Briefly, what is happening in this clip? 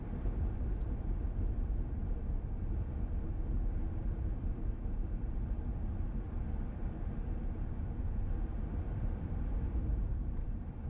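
Steady low rumble of a car driving along a highway: road and wind noise.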